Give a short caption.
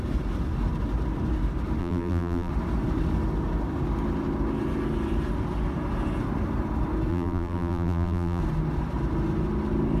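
Car engine under sustained load at track speed, heard from inside the cabin over road and wind noise. Its pitch climbs slowly as the car accelerates.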